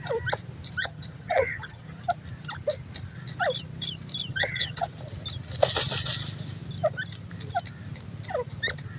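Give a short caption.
Grey francolin dust-bathing in loose dry soil: faint scratching and ticking of soil grains.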